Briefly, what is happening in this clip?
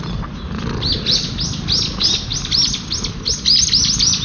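Small birds chirping and twittering.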